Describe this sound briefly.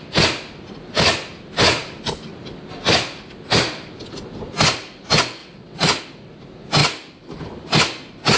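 Bostitch 18-gauge 7/32" narrow crown pneumatic stapler firing staples into wooden beehive frames.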